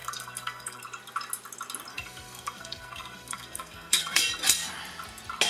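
Hot water poured from a metal pan onto ground coffee in a paper-filtered cone dripper to bloom the grounds, then small drips and ticks. A few louder knocks of metal or crockery come about four seconds in and again near the end.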